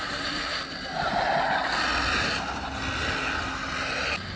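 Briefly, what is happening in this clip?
1/8-scale electric RC buggy with a 1900 kV brushless motor on 4S, driving on concrete: motor whine and tyres hissing over the pavement, swelling louder in four surges as it speeds closer.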